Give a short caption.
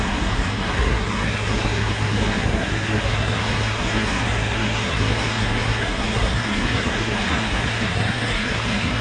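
Steady road and engine noise heard inside a car cruising at highway speed, with a low drone throughout.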